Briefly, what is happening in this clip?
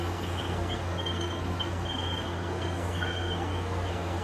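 Metro-North M8 electric multiple unit moving slowly along the platform: a steady low electric hum from its traction and auxiliary equipment.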